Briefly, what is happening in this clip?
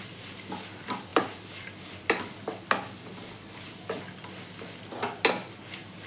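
Spatula stirring and scraping a mix of grated raw mango and capsicum frying in an aluminium kadai: irregular scrapes and knocks against the pan over a steady sizzle.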